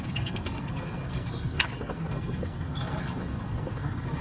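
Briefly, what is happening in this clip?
Mandarin ducks calling on the water.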